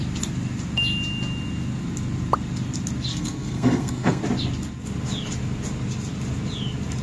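Small birds chirping in short, falling calls about once a second, with one longer, steady whistled note near the start, over a steady low hum.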